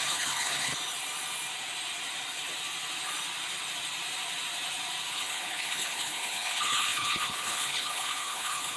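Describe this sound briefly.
Sawmill band saws running and cutting red meranti boards.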